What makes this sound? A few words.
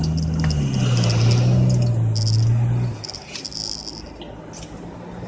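car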